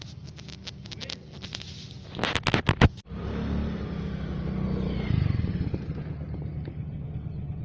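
Rubbing and knocking right on the recording phone's microphone, several of them very loud, then after a sudden break a vehicle engine running with a steady low hum that swells briefly.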